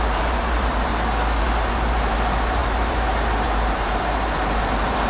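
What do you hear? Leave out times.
Car driving at a steady pace along a town street: even road and engine noise with a constant low rumble, and no change in speed.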